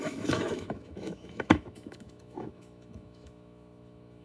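Rustling and a few sharp plastic clicks as a hand reaches into a clear plastic guinea pig box, handling bedding or food. After that it goes quiet except for a faint steady hum.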